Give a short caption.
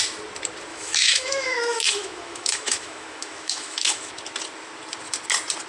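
Blue PVC shrink wrap on a four-cell lithium-ion battery pack being slit with a utility knife and peeled off: irregular clicks, scrapes and plastic crinkling.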